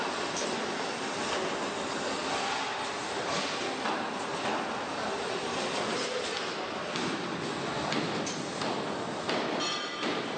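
Loud, steady clattering din of packaging machinery running on a factory floor, full of frequent knocks and clicks. A brief rapid buzzing comes about nine and a half seconds in.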